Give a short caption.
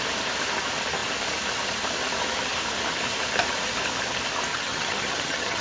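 Raw potato sticks deep-frying in plenty of oil at medium heat, their first fry: a steady sizzle of bubbling oil.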